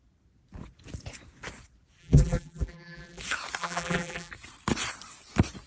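Paper textbook being handled and its pages flipped: a run of clicks and knocks with a rustle of paper in the middle, the loudest a sharp knock about two seconds in.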